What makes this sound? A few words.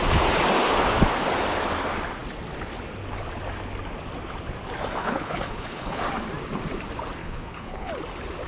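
ocean waves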